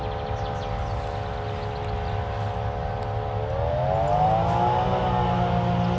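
John Deere 8400i self-propelled forage harvester chopping grass: a steady high whine from its cutterhead and blower over a low engine drone. Both rise in pitch about three and a half seconds in.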